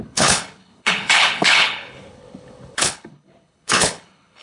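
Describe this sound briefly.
Pneumatic F50 brad nailer firing single shots into pine, a sharp click with each nail.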